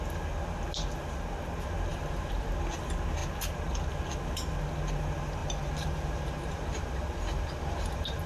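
Someone eating noodles with a fork: quiet wet chewing and a few sharp clicks of the metal fork against the plate, the loudest about half a second in, over a steady low hum.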